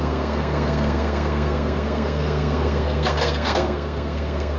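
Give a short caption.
Hitachi 110 hydraulic excavator's diesel engine running steadily while it digs.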